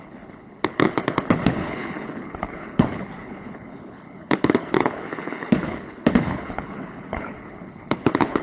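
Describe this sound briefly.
Fireworks finale.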